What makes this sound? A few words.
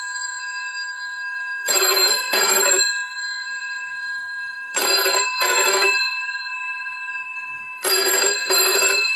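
telephone bell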